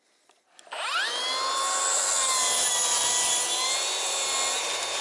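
Milwaukee M18 cordless track saw spinning up about a second in with a quickly rising whine, then running steadily as it cuts through a wood sheet, winding down in pitch near the end.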